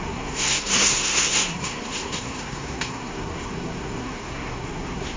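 Handling noise from a landing net and its rod handle: a few short rubbing scrapes in the first two seconds, then a single click about three seconds in.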